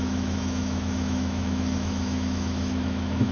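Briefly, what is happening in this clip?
Airbrush spraying paint through a mesh stencil onto a fishing lure.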